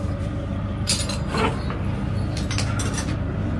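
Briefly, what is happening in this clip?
Scattered metal clinks and taps of tools and bicycle parts, a handful of sharper ones, over a steady low rumble of road traffic.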